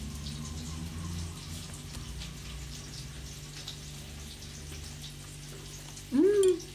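Steady sizzling hiss of food frying in a pan. Near the end comes one short vocal sound from a person, rising and falling in pitch.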